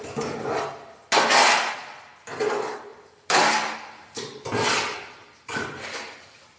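A hand tool scraping and knocking in a bucket of fine plaster mortar, about one stroke a second, each with a brief ring from the bucket.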